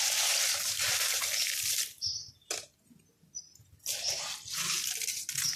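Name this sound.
water splashing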